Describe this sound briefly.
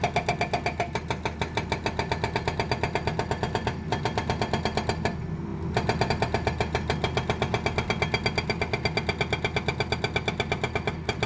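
Hydraulic rock breaker on a Tata Hitachi excavator hammering rock in rapid, evenly spaced blows, with the excavator's diesel engine running underneath.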